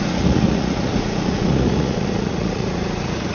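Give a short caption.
Off-road motorcycle engine running at low, varying speed as the bike rides along a rough track, with a few sharp clicks.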